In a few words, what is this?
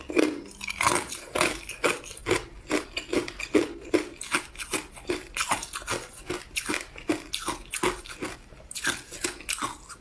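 ice chewing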